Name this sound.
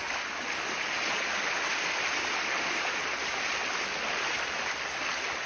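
floodwater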